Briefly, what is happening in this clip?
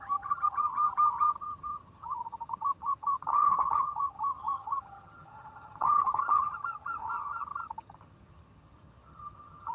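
Zebra doves (perkutut) cooing.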